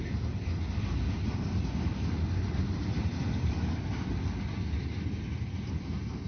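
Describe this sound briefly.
Freight train of steel gondola cars rolling past at close range: a steady heavy rumble of steel wheels on the rails with clickety-clack over the rail joints.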